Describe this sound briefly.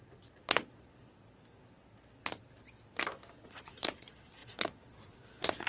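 Trading cards in rigid plastic holders being handled and flipped through: a series of sharp plastic clicks and taps, about nine, at irregular intervals.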